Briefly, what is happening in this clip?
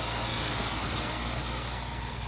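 Semi truck's engine running steadily as it drives through a flooded street, with water spraying off the tyres and heavy rain on the cab.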